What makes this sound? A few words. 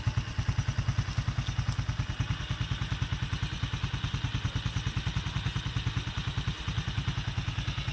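motorcycle engine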